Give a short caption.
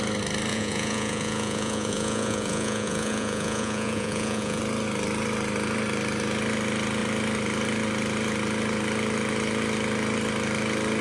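Petrol lawn mower engine running at a steady speed.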